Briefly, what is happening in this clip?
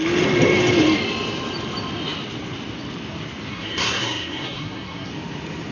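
Street traffic: a motor vehicle's engine buzzing over steady road noise.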